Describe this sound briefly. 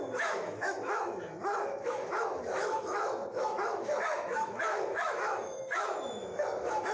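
Many dogs in a shelter's kennels barking and yipping over one another in a continuous din.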